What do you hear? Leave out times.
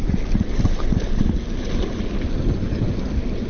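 Wind buffeting the camera's microphone: a loud low rumble that comes and goes in gusts.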